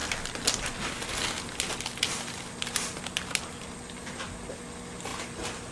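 Plastic budae-jjigae ramyeon packets crinkling as they are torn and shaken out over the pot, a quick run of crackling clicks that thins out after about three and a half seconds.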